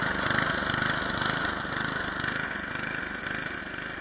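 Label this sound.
snowblower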